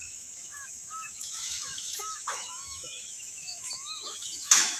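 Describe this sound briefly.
Outdoor ambience of small birds chirping over a steady high-pitched hiss. Two brief louder noisy bursts break in.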